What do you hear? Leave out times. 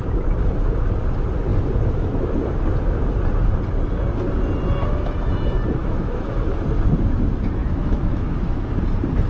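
Wind buffeting the microphone of a camera riding along on a moving bicycle.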